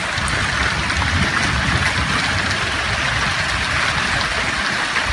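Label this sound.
rain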